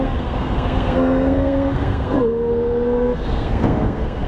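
Triumph Street Triple 765 S inline three-cylinder engine pulling at wide-open throttle high in the revs, with one quick upshift about two and a half seconds in. At full throttle its intake sound comes from the front of the bike.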